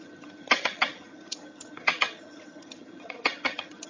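A spoon stirring thick brownie batter in a ceramic mixing bowl, knocking sharply against the side of the bowl about seven times at irregular intervals, with a faint steady hum underneath.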